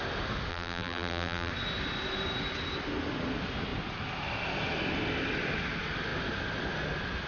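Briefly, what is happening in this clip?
Riding a two-wheeler through city traffic: the bike's engine runs under a continuous rush of wind and road noise, mixed with the engines of the surrounding motorcycles, scooters and rickshaws.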